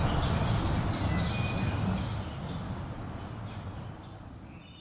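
Outdoor ambience: a steady low rumble of background noise with birds chirping, fading away over the last few seconds.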